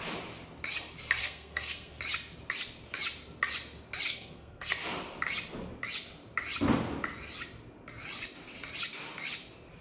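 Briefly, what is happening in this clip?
Kitchen knife being honed on a sharpening steel.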